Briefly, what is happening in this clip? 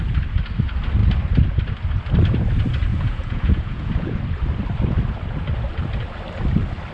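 Wind rumbling on the microphone in uneven gusts aboard a small sailboat running under its motor.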